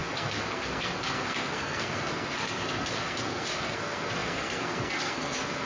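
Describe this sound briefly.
Steady hum and hiss of room and equipment noise, with irregular short clicks and taps scattered through it.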